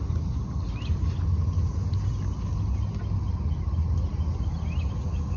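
Rural outdoor ambience: a steady low rumble with two faint, short bird chirps, about half a second in and again about four and a half seconds in.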